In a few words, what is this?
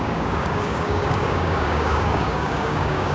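background rumble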